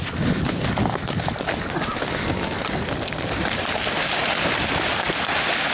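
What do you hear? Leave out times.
A flock of ducks and geese scattering, wings flapping and birds calling, with running footsteps on sand.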